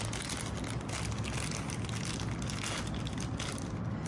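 Small clear plastic bag crinkling as it is opened and handled, with scattered light clicks and rustles as a chunky metal link bracelet is drawn out of it.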